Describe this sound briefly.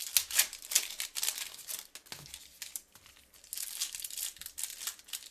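Plastic cello wrappers of Mosaic basketball card packs being torn open and crinkled, in repeated irregular bursts with short quieter pauses between packs.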